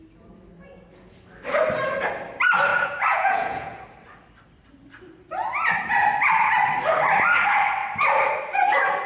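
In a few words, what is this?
dog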